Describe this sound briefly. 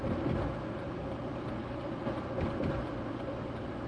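Road noise heard from inside a vehicle rolling slowly across a steel truss bridge.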